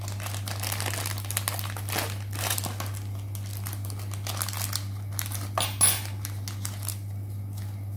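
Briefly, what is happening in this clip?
Packaging crinkling as small flashlight accessories are unpacked by hand.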